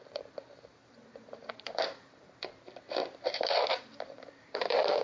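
Small plastic Littlest Pet Shop figures being handled and set down on a hard surface: scattered light clicks, a sharp one about two seconds in, and several short rustling scrapes.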